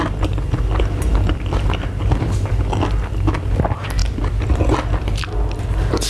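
Close-miked eating: mouth chewing with many small crackles as a cooked shrimp's shell is peeled off by hand, then a crisp bite into the shrimp near the end.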